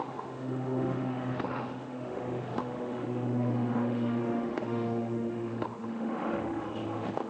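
Tennis ball being struck back and forth in a rally: sharp racket pops and bounces come about once a second. A steady low drone runs underneath.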